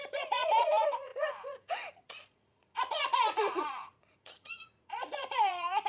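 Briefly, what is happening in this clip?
Baby laughing hard in repeated bursts.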